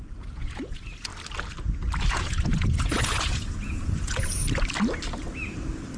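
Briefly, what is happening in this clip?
A bream being fought and landed from a fishing kayak: scattered knocks and clicks of rod, reel and hull, with short splashes as the fish comes to the side.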